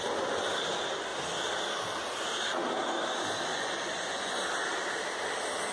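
Electric radio-controlled racing car running on an indoor carpet track: a steady hiss with motor whine that swells and fades as it laps, and one sharp knock about two and a half seconds in.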